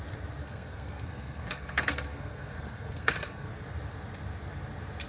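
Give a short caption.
Small clicks and taps of screws and metal parts being handled as a box fan motor is taken apart, over a steady low background hum.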